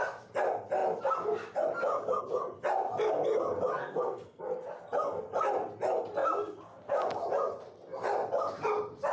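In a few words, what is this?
dog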